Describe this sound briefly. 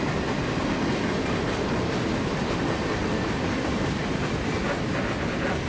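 Freight cars of a long mixed freight train rolling steadily past: the continuous noise of steel wheels on the rails, with a run of clicks as the wheel sets cross the rail joints.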